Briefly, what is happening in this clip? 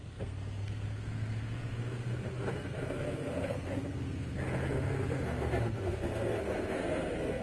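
1997 Chevy 2500 pickup driving in with a Boss straight-blade snow plow pushing snow, its engine running under load.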